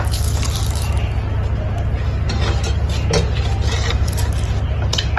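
Eating rice by hand from a steel plate: fingers mixing and squeezing rice, and chewing, heard as scattered soft clicks and squishes over a steady low hum.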